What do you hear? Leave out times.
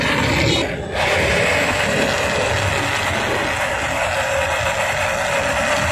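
Electric motor and geared drivetrain of an MN99S 1:12 scale RC crawler whining steadily as it drives.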